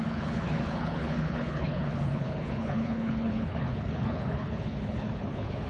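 Late model stock car V8 engines running on the track: a loud, steady, deep rumble whose pitch rises and falls slightly.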